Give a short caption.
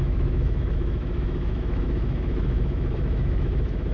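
A C&C 30 sailboat's inboard engine running steadily under way, a constant low drone with an even hum.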